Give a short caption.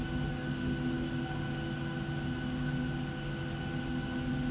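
Steady cabin hum of a Boeing 737-700 standing at the gate before pushback, the sound of the aircraft's systems and air running. It is made of several fixed tones over a low rumble.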